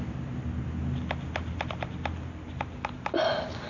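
Light clicks from a plastic toy blaster being handled, about eight in a second and a half, then a short louder burst near the end.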